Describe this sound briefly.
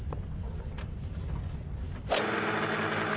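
Steady low rumble of a jet airliner heard from inside the cabin.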